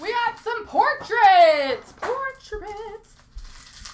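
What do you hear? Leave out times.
Trading card packs and cards being handled and sorted: scattered light clicks and taps, with patches of foil-wrapper rustling.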